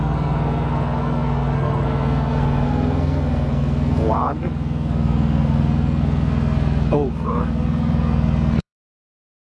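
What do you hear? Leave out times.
A truck engine idling steadily with an even, low hum.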